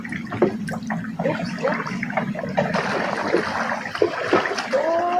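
Canoe paddle dipping into a slow stream, with small splashes and water trickling and dripping off the blade. A brief pitched call sounds near the end.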